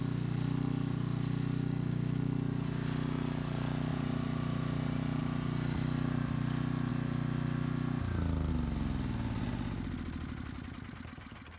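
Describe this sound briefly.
The 10 HP Tecumseh single-cylinder engine of a DeVilbiss GT5000 generator running steadily at its governed speed.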